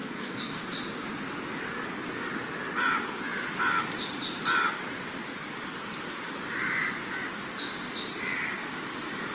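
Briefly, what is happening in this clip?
Birds calling at dawn.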